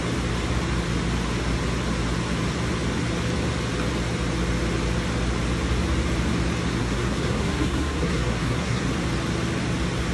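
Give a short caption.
A steady hiss with a low, even hum under it, unchanging and with no distinct clicks or knocks, like a fan or air conditioner running in the room.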